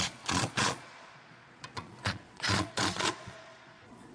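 Cordless impact wrench hammering in short bursts on the bolts of a catalytic converter's heat shield: three quick bursts, a pause, then four more.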